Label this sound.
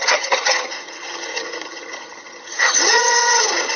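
electric motor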